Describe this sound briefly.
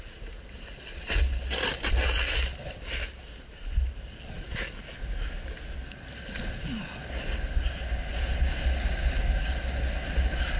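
Snowboard sliding through deep powder, with wind buffeting the camera microphone and a steady hiss of snow under the board.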